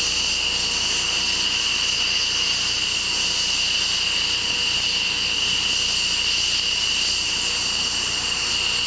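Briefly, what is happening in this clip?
F-15 fighter jet engines idling on the ramp: a steady, high-pitched jet whine over a rushing hiss.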